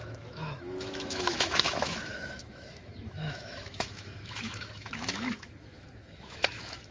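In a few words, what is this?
water splashing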